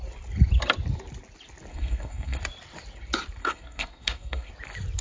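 Metal tongs clicking and scraping against a frying pan of stew as it is stirred, in short scattered clicks, over low irregular rumbling.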